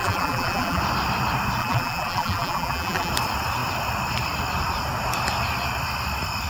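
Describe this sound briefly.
Evening insect chorus, crickets trilling steadily at several fixed high pitches, over a low steady hiss.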